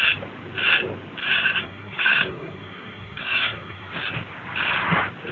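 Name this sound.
straight razor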